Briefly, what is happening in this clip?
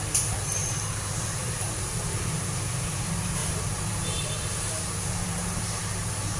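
A steady low hum runs underneath, with a few faint, short clicks of metal tweezers working on a phone's circuit board and parts.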